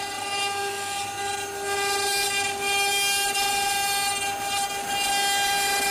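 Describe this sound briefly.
The eight spindle motors of a multi-head 3D CNC router carving wood, running together with a steady high whine over the rasp of the bits cutting.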